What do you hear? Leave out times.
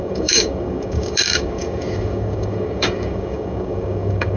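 Small metal lock parts clicking and clinking as a lock cylinder is taken apart and its pins are set into a wooden pinning tray.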